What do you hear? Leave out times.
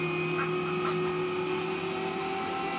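Bosch ProPower electric meat grinder motor running steadily while grinding pork.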